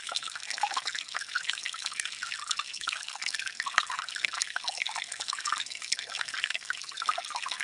Soundscapes > Nature
Small snow melt rivulet entering beaver pond, Beaver Flats west of Bragg Creek, Alberta. April 4, 2025. 1200 MDT
Recorded April 4, 2025 1200 MDT at Beaver Flats Ponds west of Bragg Creek Alberta. Small snow melt trickle entering beaver pond. 15° C, sunny, low winds. Recorded with Rode NTG5 supercardoid shotgun microphone in Movo blimp on pole, deadcat wind protection. Mono. Low cut 100 Hz, normalization, content cuts, and fades in/out in Izotope RX10. Thankyou!
babbling, brook, creek, gurgle, trickle